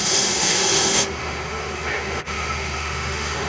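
Wood lathe spinning a burl-and-resin pen blank while a hand-held turning tool cuts it, a scraping, hissing cut over the steady hum of the lathe. The cutting noise is strongest in the first second or so.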